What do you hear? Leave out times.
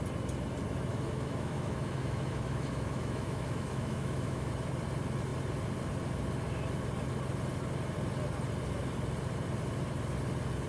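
Fire engine running steadily at the fireground, a low, even engine drone, with a few faint clicks.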